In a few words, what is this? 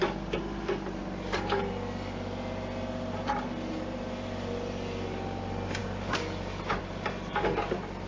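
excavator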